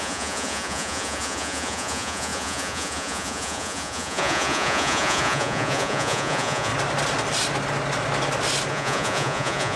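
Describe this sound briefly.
Type 69-II tank's V12 diesel engine running just after start-up.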